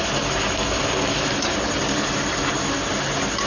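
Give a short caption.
Bhatura deep-frying in hot oil in a steel kadhai: a steady sizzle and crackle of bubbling oil.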